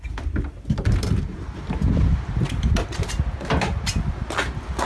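Travel trailer's entry door opening and footsteps going down onto gravel: a run of irregular clunks and steps, the sharpest knock about a second in.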